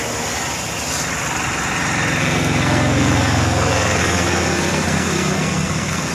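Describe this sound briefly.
Indistinct voices over steady outdoor noise.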